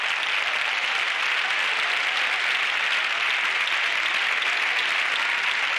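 Studio audience applauding: loud, dense, steady clapping that holds throughout.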